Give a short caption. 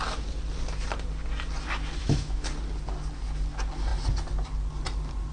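A new, stiff cardboard tarot deck being shuffled and handled by hand: irregular soft flicks, taps and rustles of the cards.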